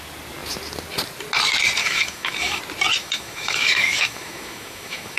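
A spoon scraping and clinking against the mixer jar and bowl as the blended yogurt and cream is scooped out. A run of short scrapes and clinks begins about one and a half seconds in and goes on to about four seconds, with one more click near the end.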